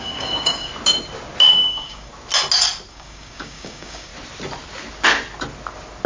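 China cup and saucer and glass jelly jars clinking and knocking on a table: a string of sharp clinks, a few with a short ringing note, the loudest about one and a half seconds in.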